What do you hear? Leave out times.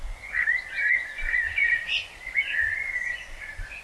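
Songbirds singing.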